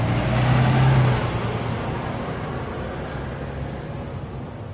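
Double-decker bus passing close by and driving off: a low engine drone with tyre and road noise, loudest about a second in, then fading as it pulls away.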